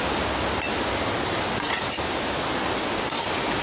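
Stainless steel camping pans clinking as they are handled: a few scattered light metallic clicks, the loudest near the end with a brief ring.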